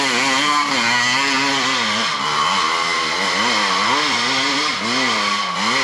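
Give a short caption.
500cc-class ATV engine revving hard on a steep hillclimb, its pitch rising and falling again and again as the throttle is worked and the wheels spin and grip.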